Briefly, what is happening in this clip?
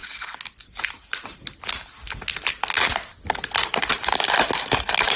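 Foil wrapper of a Pokémon trading card booster pack crinkling and tearing as it is pulled open by hand.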